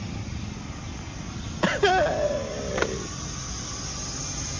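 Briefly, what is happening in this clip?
Steady low outdoor rumble.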